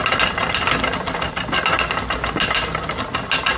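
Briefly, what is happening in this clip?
Wooden spinning wheel being treadled steadily, its wheel, treadle and flyer making a continuous rhythmic knocking and clatter.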